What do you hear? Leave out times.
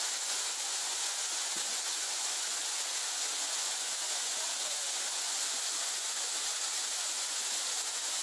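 Small waterfall pouring down a rock face into a rocky pool.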